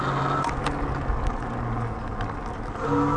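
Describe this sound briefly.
Electric fat bike's 500-watt motor whining steadily under throttle over tyre and wind noise.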